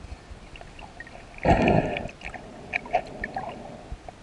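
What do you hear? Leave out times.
Underwater.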